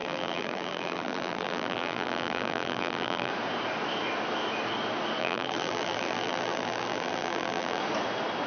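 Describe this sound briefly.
JR East 253-1000 series electric train standing at a station platform: a steady rushing hum with no change in level.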